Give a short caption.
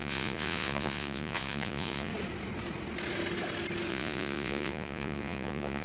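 Steady background noise of a welding workshop, machines and ventilation running.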